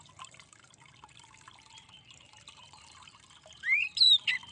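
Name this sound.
thrush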